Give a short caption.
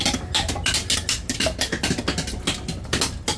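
Roasted cashew nuts being cracked open by hand, each struck with a small mallet against a block.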